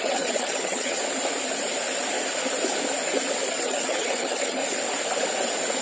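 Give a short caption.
Forest stream running steadily over a small rocky cascade into a pool, a continuous rushing and trickling of water, with a thin steady high-pitched tone above it.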